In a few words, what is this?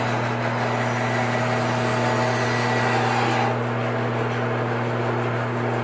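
bandsaw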